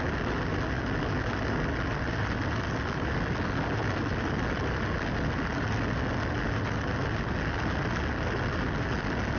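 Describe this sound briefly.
Steady rush of wind buffeting the microphone of a camera riding on a racing bicycle at speed, an even, unbroken noise with no let-up.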